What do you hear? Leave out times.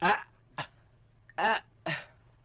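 A man's voice repeatedly sounding the Arabic letter hamza: about six short, clipped 'a' syllables, each started and cut off by a glottal stop at the bottom of the throat, a few of them barely voiced.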